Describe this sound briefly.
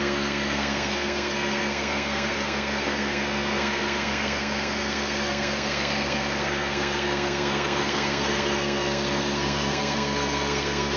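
Woodmaster planer/moulder running steadily together with its dust collector: a continuous machine hum with several steady tones under a broad hiss.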